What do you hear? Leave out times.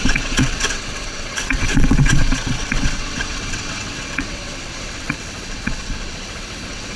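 BMW R1150GS boxer-twin engine running at low speed, with frequent rattles and knocks as the motorcycle rides over a rocky dirt track.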